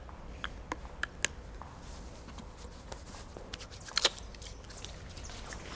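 Low steady room hum with a few small clicks and soft rustles from hands fidgeting and rubbing together; the sharpest click comes about three and a half seconds in.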